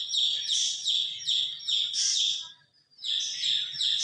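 A bird chirping over and over in short, high, downward-sliding chirps, about two to three a second, with a brief silent break about three seconds in.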